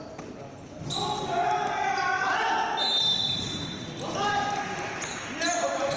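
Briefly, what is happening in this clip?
Basketball bouncing on an indoor court amid players' shouted calls, echoing in a large sports hall.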